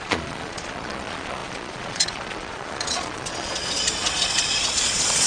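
A steady rushing hiss with a few sharp clicks, swelling louder over the second half.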